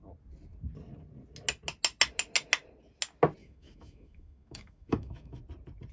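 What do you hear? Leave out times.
Small steel parts of a pipe cutter being reassembled by hand: sharp metal taps of a small hammer driving roller axle pins home, between handling clicks and rattles.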